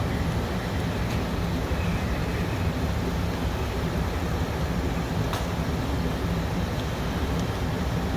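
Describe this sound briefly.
Fire engine's diesel engine running steadily, a constant low rumble, with a few short sharp knocks.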